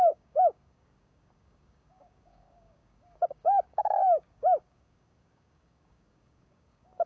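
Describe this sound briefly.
Spotted dove singing.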